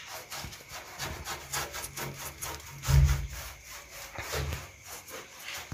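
A hand rubbing and scratching at a car's fabric roof lining in quick, repeated strokes. A dull thump comes about three seconds in.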